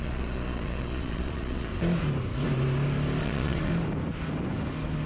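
Motorcycle engine running on the move, with wind rumble on the microphone. About two seconds in the engine note drops, then holds steady.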